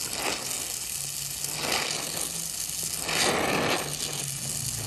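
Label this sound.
welding torch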